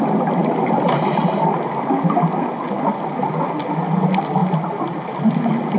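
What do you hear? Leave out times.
Underwater sound of scuba breathing through a regulator: a continuous bubbling gurgle of exhaled air.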